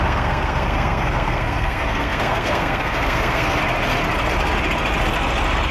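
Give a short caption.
A heavy motor vehicle's engine running with a steady low rumble.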